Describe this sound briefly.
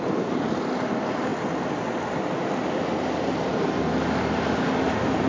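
Diesel railcar passing close below.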